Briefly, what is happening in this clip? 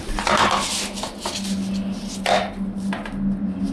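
Pneumatic brad nailer firing into wooden trim strips.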